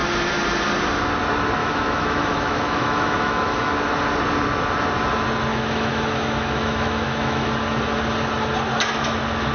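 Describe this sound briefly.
Die-casting machine running with a steady hydraulic hum whose pitch steps between a few held tones.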